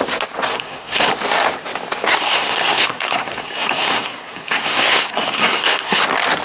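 Clear plastic window sheeting rustling and crinkling as hands press and smooth it over a log window frame, in irregular swishes, with a couple of sharp clicks.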